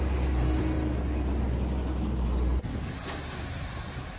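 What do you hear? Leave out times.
Heavy diesel truck engines running hard while dump bodies tip and unload dirt and gravel.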